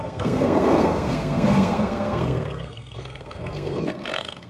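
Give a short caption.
Lioness roaring.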